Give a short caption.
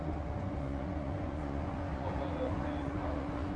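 JR East E235-series electric train running at steady speed, heard from inside the carriage: a continuous rumble of wheels on rail with a constant low hum.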